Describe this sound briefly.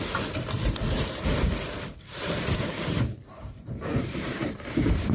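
Cardboard shipping box scraping and rubbing against a microwave oven as it is slid off, with plastic wrap crinkling, in long rustling stretches broken by a few short pauses.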